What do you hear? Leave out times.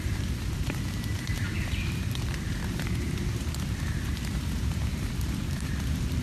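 Rain falling on dead leaves and undergrowth: scattered, irregular drop taps over a steady low hiss.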